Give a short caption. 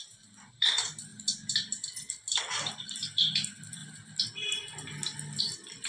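Kachoris deep-frying in very hot oil in a wok: the oil sizzles and crackles around them.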